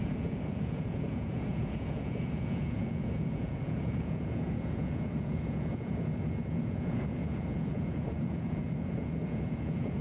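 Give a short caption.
Steady running noise inside a Tokaido Shinkansen N700-series passenger car at speed: a constant low rumble from the wheels, rails and rushing air, with a faint steady high whine above it.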